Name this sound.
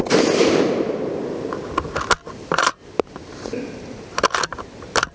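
rifle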